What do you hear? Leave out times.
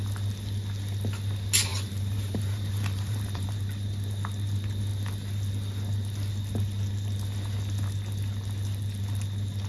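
A clay pot of duck soup simmering with a faint, steady bubbling patter over a low hum, and a few sharp clicks of metal chopsticks against the pot.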